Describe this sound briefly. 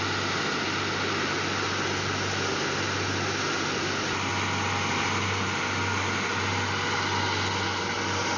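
Heavy diesel engines of seismic vibrator trucks driving past in convoy: a steady, loud engine drone with a pulsing low throb.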